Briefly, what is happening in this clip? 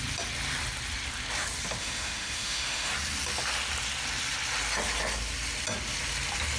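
Buttered shrimp sizzling in a stainless steel frying pan while a utensil stirs them, clicking and scraping against the pan many times.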